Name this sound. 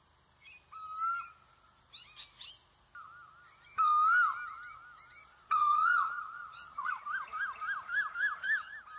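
koel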